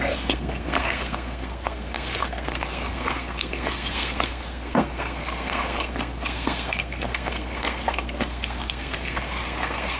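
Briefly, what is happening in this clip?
Crisp pizza crust crunching and crackling close to the microphone, in scattered sharp clicks, over a low steady hum.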